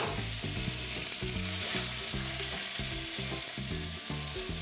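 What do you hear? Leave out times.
Chicken thighs sizzling as they fry in a pan. The sizzle is steady.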